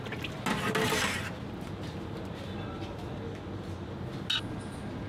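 Kitchenware clattering: a couple of knocks about a second in, then one sharp metallic clink of a serving bowl or ladle against a steel cooking pot near the end, over steady background noise.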